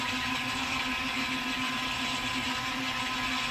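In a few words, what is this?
drone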